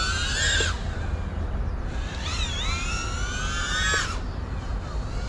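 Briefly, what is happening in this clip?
FPV racing quadcopter's brushless motors whining, the pitch sweeping up and down with the throttle in three surges with short lulls between.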